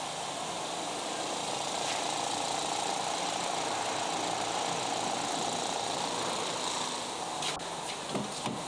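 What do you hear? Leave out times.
Holden Cruze's 1.8-litre Ecotec four-cylinder petrol engine idling steadily with the bonnet open.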